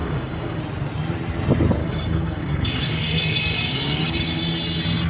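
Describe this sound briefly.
Car engine running steadily.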